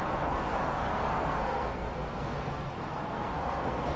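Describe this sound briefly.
Street traffic and wind rumble on the microphone of a moving bicycle.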